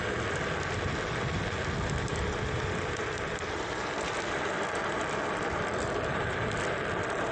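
Onewheel+ board rolling over pavement: a steady rolling hiss from the fat tyre and hub motor, with a faint steady tone and small scattered clicks. The hub motor is running on freshly fitted ceramic bearings, which the rider finds much quieter.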